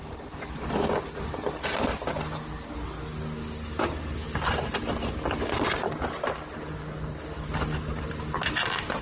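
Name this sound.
matchsticks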